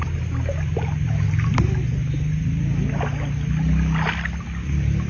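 Bare feet wading through shallow river water, with intermittent sloshes and small splashes over a steady low rumble.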